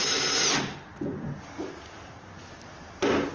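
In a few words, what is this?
cordless drill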